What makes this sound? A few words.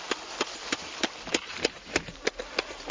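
chewing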